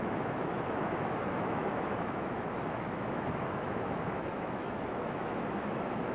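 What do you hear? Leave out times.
Steady, even rushing noise like wind, with no distinct events.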